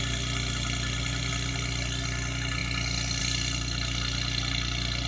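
Car engine idling steadily, heard at its twin exhaust tailpipes, with no revving.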